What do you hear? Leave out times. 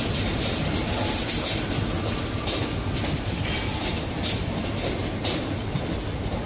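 Railway train rolling slowly through station pointwork: a steady rumble of wheels on rail, with frequent sharp clicks and clatter as the wheels cross rail joints and points.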